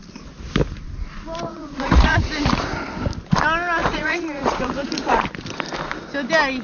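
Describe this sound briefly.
Footsteps scuffing and crunching on a steep, loose dirt slope, a few sharp steps standing out. Voices talk on and off further away.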